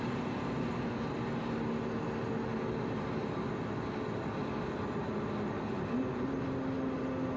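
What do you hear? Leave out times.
Lotus Emira's supercharged 3.5-litre V6 heard from inside the cabin as the car slows from high speed.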